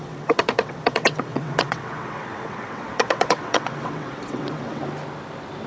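Hammer striking a chisel to pare chainsaw-rough wood out of a hollowed wild cherry log: sharp taps in quick runs of about four, with a few single blows between, mostly in the first four seconds.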